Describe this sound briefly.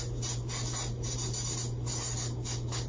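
Felt-tip marker writing on flip-chart paper in quick, short strokes, faint, over a steady low hum.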